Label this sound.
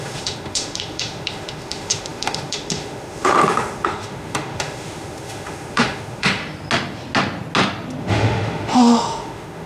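tapping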